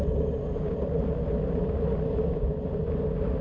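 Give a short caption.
Steady rush of wind over the camera microphone and tyre noise on asphalt during a fast bicycle descent at about 60–70 km/h, with a constant hum running through it.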